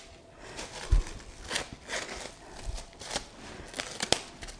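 Plastic cling wrap crinkling in short, irregular crackles as it is wrapped and smoothed down by a gloved hand, with a soft thump about a second in and a sharp click near the end.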